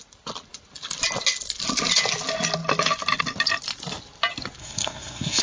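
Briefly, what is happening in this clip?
Objects being handled: scattered clinks and scrapes.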